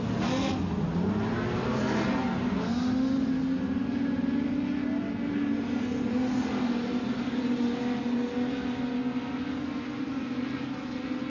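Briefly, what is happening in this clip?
Production sedan race cars running at speed on a speedway track over a steady engine drone.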